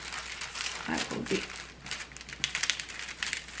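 Crinkling and rustling of plastic film and a stiff canvas as hands press and smooth it flat, a run of small crackles that thickens in the second half.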